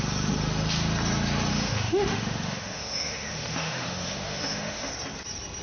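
Outdoor ambience: a faint, regularly repeating high chirping over a steady low hum, with a brief pitched sound about two seconds in.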